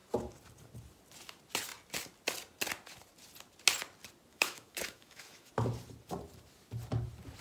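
A tarot deck being shuffled by hand: an irregular string of short card flicks and taps, with a few heavier taps near the end.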